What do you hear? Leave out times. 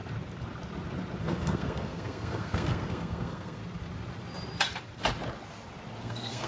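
Peterbilt 310 garbage truck's diesel engine running and speeding up in spells as the Heil Formula 5000 rear loader's hydraulics work. Over it come several sharp metal clanks and bangs as the cart tipper lifts a recycling cart and dumps it into the hopper.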